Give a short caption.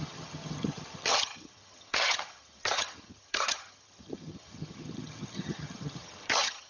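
Autococker paintball marker firing.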